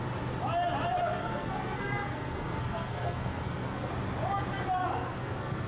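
Men's voices shouting across an outdoor soccer field, two short bursts of calls, about a second in and again near five seconds. Under them runs a steady low hum and outdoor background noise.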